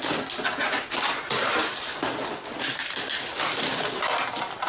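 Polystyrene packing peanuts shifting and rubbing together in a cardboard box as hands dig through them: a run of irregular scratchy rustles.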